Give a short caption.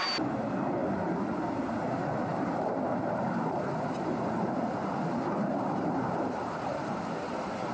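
F-4D Phantom II jet in flight, its two J79 turbojets heard from the ground.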